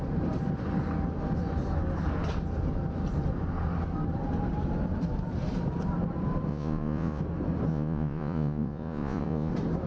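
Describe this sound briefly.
Tram running along the street track, heard from inside the car: a steady rumble of wheels on rails.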